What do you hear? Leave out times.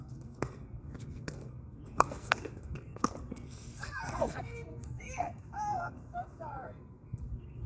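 Pickleball rally.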